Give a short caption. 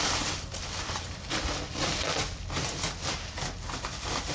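Plastic wrapping rustling and crinkling in irregular swishes as it is pulled off a new electric guitar, with a few louder crackles along the way.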